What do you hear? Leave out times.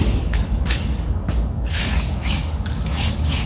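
Aerosol spray-paint can hissing in a run of short bursts.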